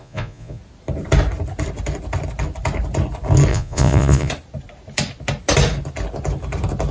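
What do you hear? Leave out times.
Irregular clicks and taps of metal coat-hanger wire rods and a plastic strip connector being handled and fitted together on a wooden worktop, with low rubbing between the clicks.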